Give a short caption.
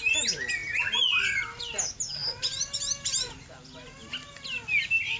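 Oriental magpie-robin (kacer) calling, a busy run of chirps and whistles.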